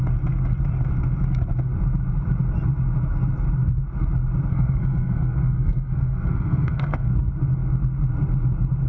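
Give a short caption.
Wind rushing over a bicycle-mounted camera's microphone at about 20 to 25 mph, with road and tyre noise from the racing bike; a steady, loud low rumble.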